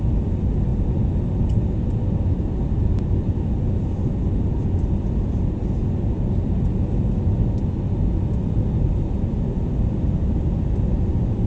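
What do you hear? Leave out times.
Airliner cabin noise from a window seat on the approach to landing: a steady, deep rumble of jet engines and airflow past the fuselage.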